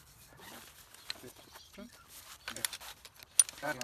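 Aluminium poles of a folded lightweight camp chair clinking and rattling as the chair is pulled from its fabric carry bag, with fabric rustling. Soft rustle first, then a cluster of sharp metallic clicks in the second half, the loudest near the end.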